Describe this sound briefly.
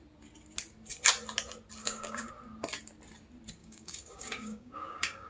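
Plastic film lid being peeled off a small jelly cup: an irregular run of crinkles and sharp crackles from the film.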